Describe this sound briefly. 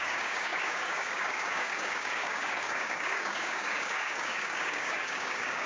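Audience applauding, with rondalla members on stage clapping along.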